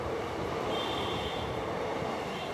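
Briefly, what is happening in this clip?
Express train passenger coaches running through a station at speed: a loud, steady rumble of wheels on rail.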